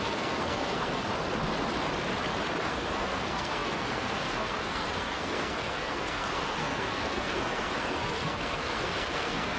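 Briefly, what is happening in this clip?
Fast river current rushing and splashing steadily around the wader, close to the water's surface.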